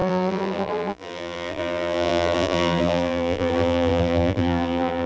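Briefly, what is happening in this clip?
Peugeot 207 S2000 rally car's 2.0-litre four-cylinder engine revving hard, its pitch rising and falling with the throttle and gear changes.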